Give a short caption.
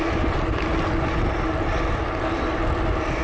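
A bicycle being ridden, heard from a phone riding along with it: a steady rumble of wind on the microphone and rolling noise.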